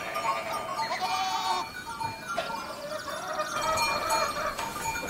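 Goats bleating, several wavering calls.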